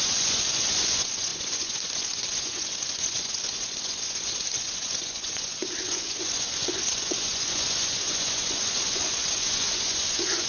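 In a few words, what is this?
frying oil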